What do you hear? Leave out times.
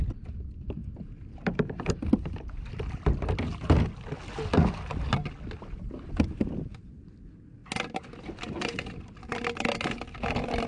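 Knocks, clicks and rustling as fishing gear and a freshly caught small baitfish are handled aboard a plastic fishing kayak.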